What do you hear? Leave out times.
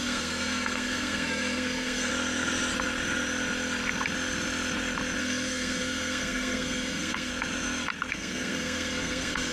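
Kawasaki quad's engine pulling away.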